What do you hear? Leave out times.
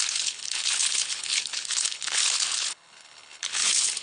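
Slime being squeezed and pressed by hand.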